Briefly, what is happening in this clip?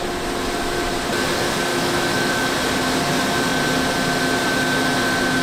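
Paddlewheel of a showboat turning and churning the water, a steady rushing wash with a faint steady machine hum under it.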